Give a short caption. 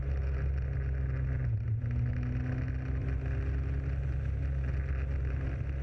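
Motorcycle engine running under way on the road, its note dropping and rising a few times as the speed changes, with wind rush over the microphone.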